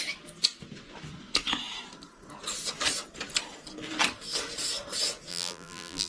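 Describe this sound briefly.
Close-miked eating: fingers scraping and mixing rice against a baking tray, with chewing and wet mouth clicks throughout.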